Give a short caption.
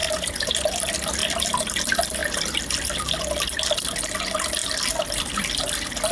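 Aquarium water trickling and splashing steadily, with many small drip-like splashes over it.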